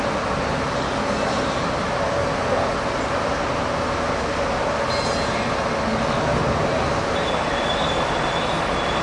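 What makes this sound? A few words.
towing locomotive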